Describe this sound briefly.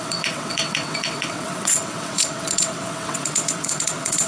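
Long false fingernails tapping irregularly on a glass jar and its ridged metal screw lid.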